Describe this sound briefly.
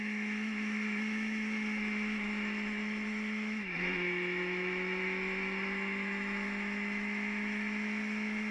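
Suzuki GSR 750's inline-four engine running hard on track.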